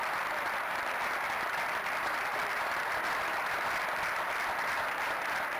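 Audience applauding steadily, a dense clapping with no pauses.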